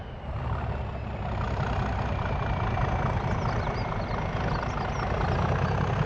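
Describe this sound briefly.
English Electric V12 diesel engine of a Class 37 locomotive working hard as it approaches with a train, a deep heavy rumble whose loudness swells and dips several times.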